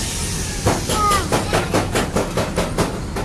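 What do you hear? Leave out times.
Hand-held angle grinder running against a metal bumper rod, a loud hissing grind with a motor whine that wavers in pitch as the load changes.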